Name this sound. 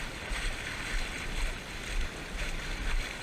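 wading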